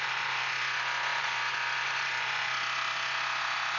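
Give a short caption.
Dodge Caliber four-cylinder engine running loudly at a steady speed.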